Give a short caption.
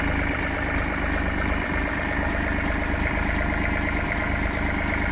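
Vintage tractor engine running steadily, with a deep low rumble.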